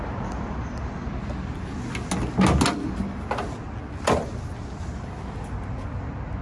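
Datsun 1600 Roadster race car's door being unlatched and swung open: a cluster of sharp clicks and knocks from the latch about two and a half seconds in, the loudest moment, then a lighter click and another sharp knock over the next second and a half.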